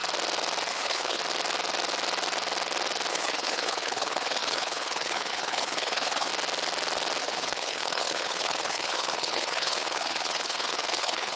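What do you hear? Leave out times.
Rebar bending machine running with a steady, rapid mechanical clatter from its drive.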